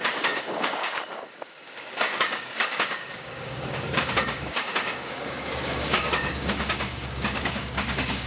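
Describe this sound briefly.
Metra commuter train of stainless bilevel coaches passing close by, its wheels clacking over the rail joints in repeated clicks.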